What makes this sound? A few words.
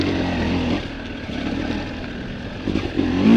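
dirt bike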